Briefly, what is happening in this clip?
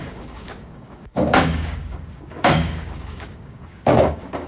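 A skateboard being smashed again and again against a balcony floor.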